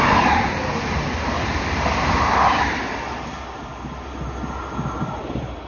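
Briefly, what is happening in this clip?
A train approaching and passing through the station.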